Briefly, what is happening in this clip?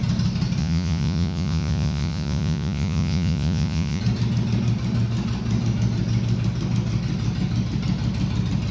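Yamaha Drag Star 1100's air-cooled V-twin idling steadily through aftermarket Cobra exhausts, with an even, deep bass note.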